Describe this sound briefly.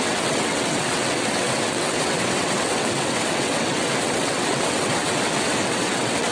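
White-water river rapids rushing over boulders: a steady, unbroken wash of water noise.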